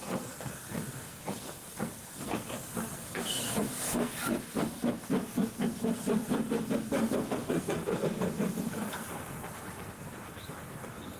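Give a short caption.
Devonport Dockyard saddle tank No. 19, a small steam locomotive, pulling away.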